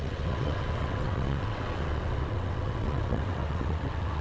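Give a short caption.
Small Honda scooter's engine running under the rider.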